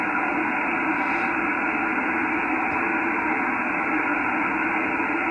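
HF amateur radio receiver tuned to an empty spot on the 15-metre band in upper sideband: a steady hiss of atmospheric band noise, cut off above about 3 kHz by the receiver's filter. The noise is heavy because it is coming in on a 160-metre doublet antenna, which has more lobes of gain at this frequency. The hiss drops in level right at the end.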